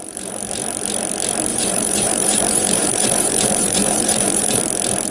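Rhythmic mechanical clicking, about four to five a second, over a steady hiss; it fades in at the start and out near the end.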